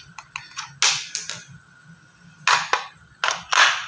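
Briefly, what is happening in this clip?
Batteries being pushed and clicked into a plastic toy airplane's battery compartment: an irregular run of sharp plastic clicks and taps.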